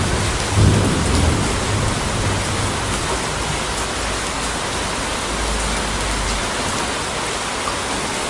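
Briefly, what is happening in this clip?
Rain falling steadily with thunder.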